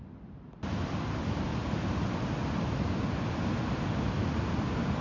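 Ocean surf, a steady even rush of noise that cuts in suddenly about a second in.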